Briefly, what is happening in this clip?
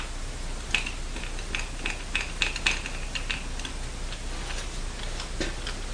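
Small clicks and taps of hands working on a leather backpack.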